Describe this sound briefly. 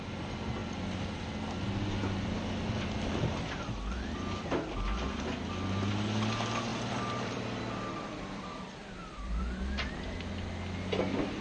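Cat 966G wheel loader's diesel engine running and revving as it works, with its reversing alarm beeping steadily in two spells.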